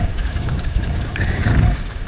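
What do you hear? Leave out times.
Wind rumbling on the microphone of a camera carried by a rider on a walking horse, the low rumble swelling and easing.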